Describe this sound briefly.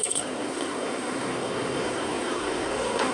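Small sharp metallic clicks and ticks of a steel lock pick probing the sliders inside a Marks (Skorpion, CX5) lock cylinder, held under tension by a tension wrench.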